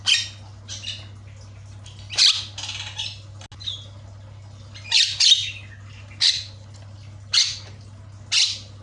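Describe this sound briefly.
Javan myna calling.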